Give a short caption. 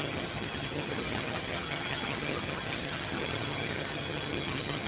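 Freight train of covered hopper cars and tank cars rolling past close by: a steady rumble and clatter of steel wheels on the rails.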